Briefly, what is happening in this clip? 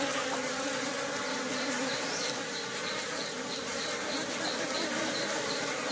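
Many honeybees buzzing together in a steady, layered hum at a hive entrance under attack by ants, swelling now and then as more bees take to the air.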